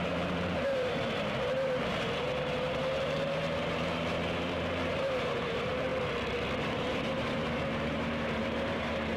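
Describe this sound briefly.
A heavy six-wheel tanker truck's engine running hard at steady revs as it fords a fast river, over the noise of rushing water.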